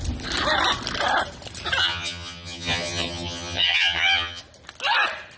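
Blue-and-yellow macaws squawking: four or five separate loud calls, the loudest about three and a half seconds in.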